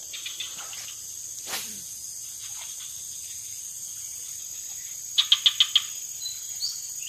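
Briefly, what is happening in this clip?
Steady high-pitched drone of insects, such as crickets, in a swamp, with scattered chirping calls.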